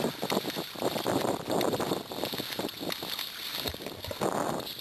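Water splashing and slapping irregularly against a kayak's hull in choppy water, with wind rushing over the microphone.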